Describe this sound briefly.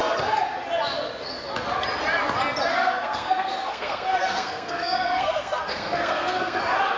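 Live basketball game sound in a gymnasium: many voices from crowd and players talking and shouting at once, with a basketball bouncing on the hardwood court and short sharp knocks throughout.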